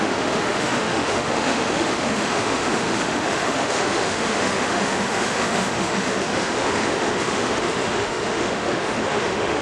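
Freight train's cars rolling past: a steady, unbroken noise of steel wheels on rail.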